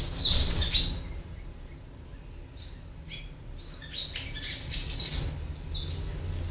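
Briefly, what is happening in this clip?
Palm tanagers calling.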